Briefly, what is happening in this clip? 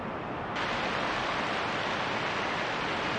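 Steady rain and wind noise.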